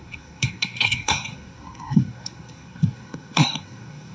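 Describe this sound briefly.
Steel spoon stirring thick fermented sorghum batter in a stainless steel bowl, knocking and clinking against the bowl's side in short irregular strikes, several in quick succession.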